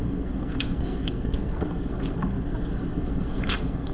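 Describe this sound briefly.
Close-up eating sounds: chewing, with scattered sharp clicks and taps of a fork in a plastic bowl, over a steady low hum.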